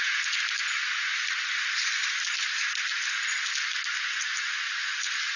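Scrub jay pecking at seeds on gravel: irregular sharp clicks and ticks, over a steady hiss.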